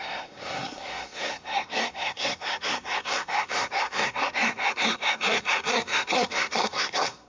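Hand saw cutting across the end grain of a green birch spatula blank, in quick back-and-forth strokes about four or five a second. The strokes grow louder and stop abruptly about seven seconds in.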